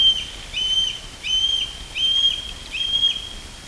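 A bird calling: five clear, even whistled notes about two thirds of a second apart, each holding one high pitch.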